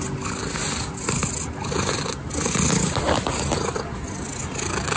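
White domestic cat purring close to the microphone: a steady low pulsing purr with a few soft clicks. The purr goes with the cat settling into relaxation.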